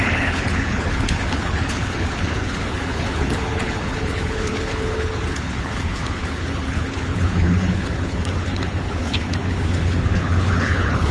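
A vehicle engine idling with a steady low hum, over a haze of outdoor noise, with scattered sharp clicks.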